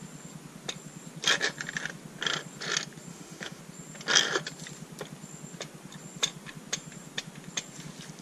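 Aluminium engine casting and the loose bolts in it clinking and knocking as it is handled and turned over, in a few short clatters and single sharp ticks.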